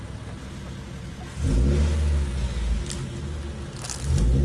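Lowered Infiniti coupe's V6 engine running at low speed and revving briefly twice as the car creeps away from the curb, with a short sharp noise between the two revs.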